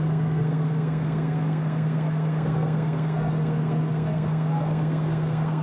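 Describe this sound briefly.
A steady machine drone: a constant low hum under a dense rumble, unchanging throughout.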